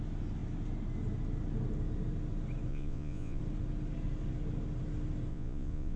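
Steady low hum of running machinery, with one constant tone held throughout.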